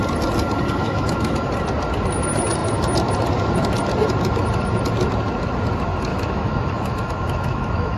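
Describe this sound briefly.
G-scale model freight train rolling past on garden railway track, its wheels clicking rapidly over the rail joints with a steady rumble.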